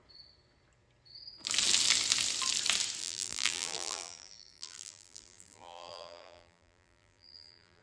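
Coffee poured from a glass carafe over a person's head, splashing onto hair, shirt and floor for about three seconds, starting about one and a half seconds in.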